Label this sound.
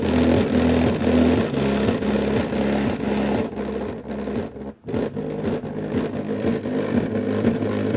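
loudspeaker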